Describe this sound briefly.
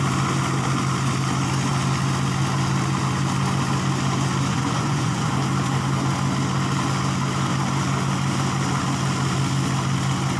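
A double-blower corn sheller driven by a single-cylinder diesel engine, running steadily while cobs are fed in and shelled. It makes a constant engine drone under the whir of the threshing machinery.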